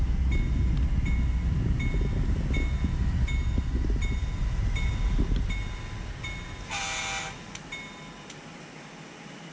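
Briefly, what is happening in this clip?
Model train running on its layout track, heard from on board.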